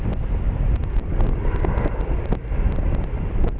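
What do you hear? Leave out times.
Strong wind buffeting the camera's microphone: a loud, deep, unsteady rumble with crackling gusts.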